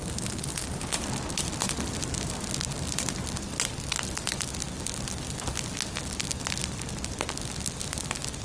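Wood fire crackling in a fireplace: irregular sharp pops and snaps over a low, steady rumble of the burning logs.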